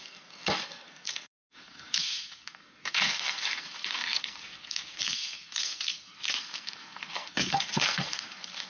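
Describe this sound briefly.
Dry sticks and branches snapping and cracking as they are broken up, with rustling of twigs and dry leaves between the breaks. The cracks come irregularly, in many sharp snaps.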